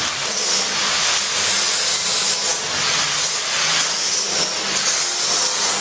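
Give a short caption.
Construction tool noise.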